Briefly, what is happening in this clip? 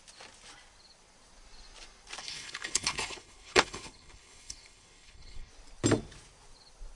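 Rustling and scraping of rotted carpet, padding and dirt being pulled by hand off the rusty sheet-metal floor pan of a gutted 1962 Chevrolet Impala.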